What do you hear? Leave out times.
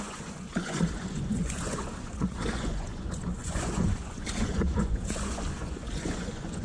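Water splashing and lapping around a sea kayak as it is paddled, in irregular washes, with wind rumbling on the microphone.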